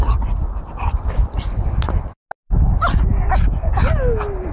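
German shepherd yipping and whining in excitement during play, with a longer falling whine about three and a half seconds in. A low rumble of wind on the microphone runs underneath, and the sound drops out briefly about halfway.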